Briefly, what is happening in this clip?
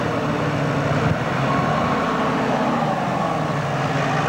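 Four-wheel-drive vehicle engines revving under load on a muddy off-road course, the engine pitch rising and falling over and over.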